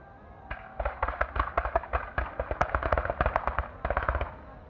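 Fireworks star mine: a rapid run of sharp bangs and crackles that starts about a second in, goes on for some four seconds, then dies down.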